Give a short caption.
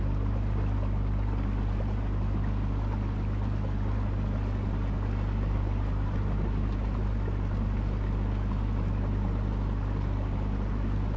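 Boat engine running at a steady speed, a constant low hum, with water rushing and splashing along the hull.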